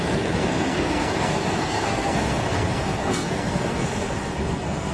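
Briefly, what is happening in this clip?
Freight train of BCNA covered wagons rolling past close by, a steady rumble of wheels on the rails.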